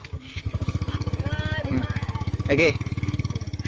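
A small engine running with a fast, even beat that comes in about half a second in and holds steady.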